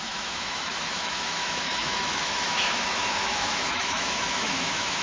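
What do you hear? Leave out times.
Narrow-gauge steam locomotive 99 1781-6 standing with steam hissing steadily.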